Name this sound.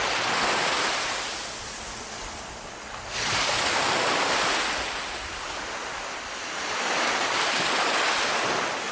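ocean waves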